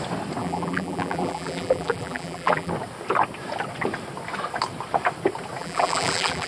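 Small choppy waves slapping irregularly against the side of a wooden freighter canoe, a quick splash every fraction of a second over a steady wash of water noise.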